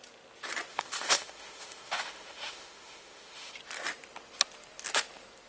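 A cat crunching dry kibble from a metal bowl, in four short bursts of sharp crunches with pauses between.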